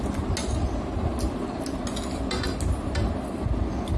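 Metal spoon clinking and scraping against a plate as fried rice is scooped up, a few light clicks spread over the moment with a short cluster a little past halfway.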